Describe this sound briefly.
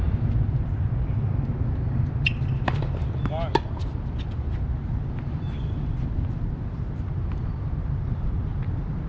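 Tennis doubles play: a few sharp racket-on-ball hits and faint players' voices over a steady low rumble.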